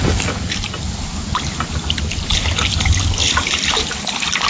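Water trickling and lapping at the bank, with scattered small ticks and splashes that come more often in the second half, over a steady low rumble.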